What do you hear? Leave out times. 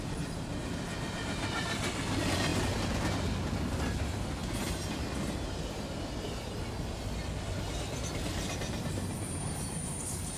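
Empty intermodal freight cars of a CSX train rolling past close by: a steady rumble and rattle with repeated wheel clacks.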